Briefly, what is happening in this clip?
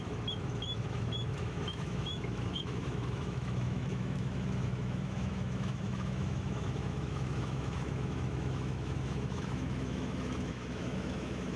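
Heavy 12-wheel truck's diesel engine running steadily under way, with road noise.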